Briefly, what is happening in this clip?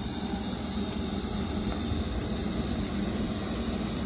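Loud, steady chirring of crickets over the low, even rumble of a truck-mounted borewell drilling rig's engine running.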